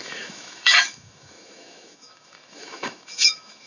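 Two sharp metallic clinks with a short ring, about a second in and again near the end: a length of metal pipe knocking against an axle shaft and bearing as it is slid down over them.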